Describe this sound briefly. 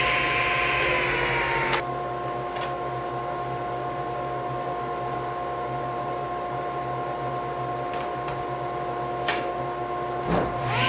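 Table saw running with a steady whine from its spinning blade.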